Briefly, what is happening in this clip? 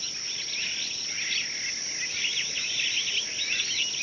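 Outdoor bush ambience of insects and birds: a steady high-pitched buzz over a dense, continuous chatter of rapid chirps.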